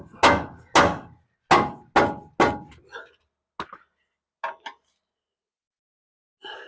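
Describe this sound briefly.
Hammer blows on metal under a Jeep.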